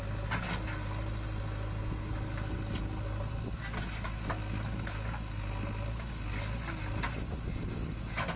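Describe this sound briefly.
JCB 3DX backhoe loader's diesel engine running steadily while the backhoe arm digs out a tree stump.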